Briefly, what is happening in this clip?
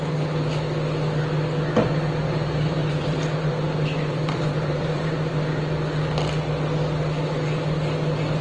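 A steady low mechanical hum, over which a ladle stirs thick green pea kheer in a kadai, with a couple of faint taps of the ladle against the pan.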